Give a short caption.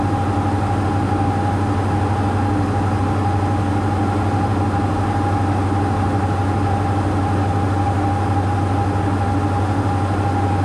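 Diamond DA42 twin-engine propeller aircraft in flight, heard inside the cockpit: a steady drone of engines and propellers with a low hum and a few steady higher tones that do not change.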